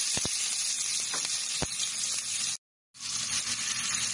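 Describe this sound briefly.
Chopped tomato, onion and garlic sautéing in hot oil in a pot, sizzling.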